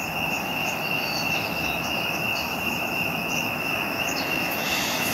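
Crickets chirping in a steady, unbroken high-pitched trill, over a low, even background noise.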